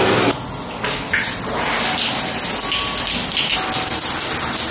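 A brief steady hiss of steam, then water jets spraying from a nozzle onto a person's body with a spattering, splashing hiss.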